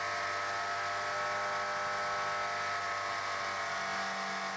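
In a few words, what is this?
car engine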